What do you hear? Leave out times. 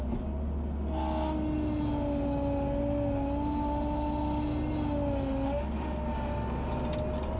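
Skid loader engine running steadily under load, heard from the cab, with whining tones that rise and fall as the loader works a bucket of shale.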